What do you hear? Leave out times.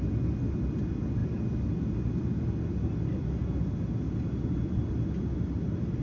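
Steady cabin noise inside a Boeing 787-9 Dreamliner in climb after take-off: a constant low rumble of engines and airflow, with a faint high steady whine above it.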